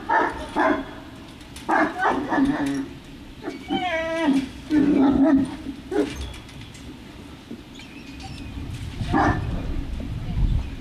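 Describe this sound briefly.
Great Dane barking off and on.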